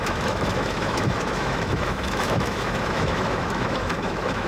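Rain hitting the roof and windshield of a vehicle: a steady hiss full of small taps, with a few heavier hits.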